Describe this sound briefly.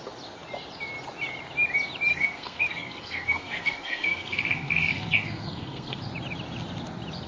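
Young chickens chirping and peeping softly.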